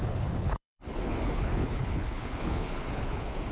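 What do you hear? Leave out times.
Wind rumbling on the microphone over the hiss of surf washing up a sandy beach.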